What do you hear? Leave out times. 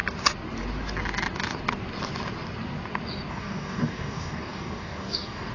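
Steady low engine rumble of the vehicle carrying the camera, heard from on board.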